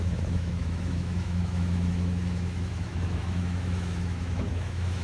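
Motorboat engine running at a steady speed, an even low drone with water and wind noise over it.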